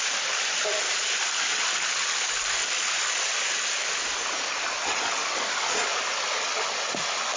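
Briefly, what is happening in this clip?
A steady hiss.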